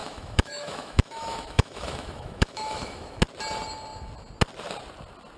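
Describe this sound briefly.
Shot-timer beep.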